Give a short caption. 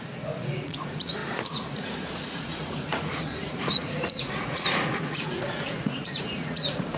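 Newborn pinky mouse squeaking: about a dozen short, very high squeaks, each dropping in pitch, coming in clusters. They are distress squeaks as a baby snow corn snake seizes it.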